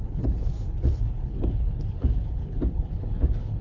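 Car's engine and tyres rumbling on a wet road, heard from inside the cabin, with a regular tick a little under twice a second.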